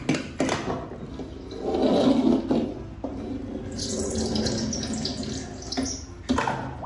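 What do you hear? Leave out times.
Water splashing and sloshing in a small basin as die-cast toy cars are tipped into it, in several louder surges.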